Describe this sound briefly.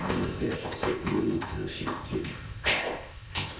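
Metal clinks and knocks of hand tools and loose parts against the go-kart's engine and frame as the engine is being stripped off.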